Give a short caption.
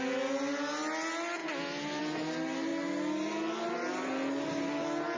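Racing superbike engines at full throttle.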